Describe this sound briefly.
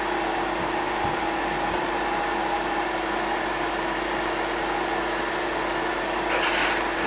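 Steady mechanical hum with a few held tones.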